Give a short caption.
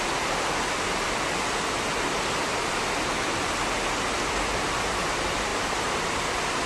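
Heavy rain pouring steadily, a dense, even hiss.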